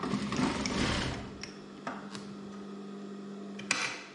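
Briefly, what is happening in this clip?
Juki industrial single-needle sewing machine.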